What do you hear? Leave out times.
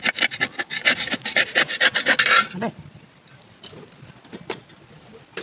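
Steel spatula scraping across a clay pan as it works loose a rice pancake.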